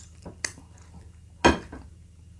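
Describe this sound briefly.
Close-miked eating sounds of fufu and egusi soup eaten by hand: a handful of short, sharp wet mouth clicks and smacks.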